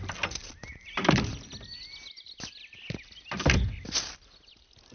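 Car doors thunking shut, several times, as people climb out of a car, with birds chirping throughout.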